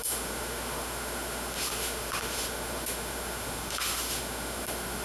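A spoon tapping and clicking lightly against thin plastic cups as sour cream is dolloped into them: a handful of short, separate clicks over a faint steady hum.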